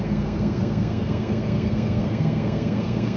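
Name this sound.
fire hose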